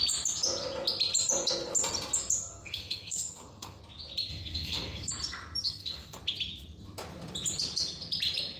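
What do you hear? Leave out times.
European goldfinches, an adult with its fledglings newly out of the nest, calling in quick runs of high, twittering chirps with short pauses between bursts.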